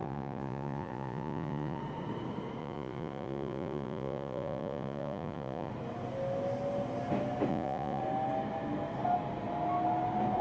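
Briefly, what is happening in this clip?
Meitetsu 3100 series electric multiple unit running, its traction motors whining in several tones that climb steadily in pitch as the train accelerates, over a constant wheel-and-rail rumble.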